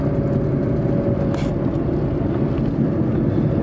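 Fiat Cinquecento heard from inside the cabin while driving along a street: a steady low rumble of engine and road noise.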